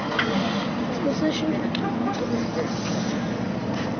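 Outdoor vehicle and traffic noise from cars nearby, with faint indistinct voices and a few light clicks.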